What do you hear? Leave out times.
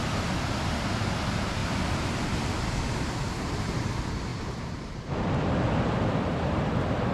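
High Falls of the Baptism River: a loud, steady rush of falling water.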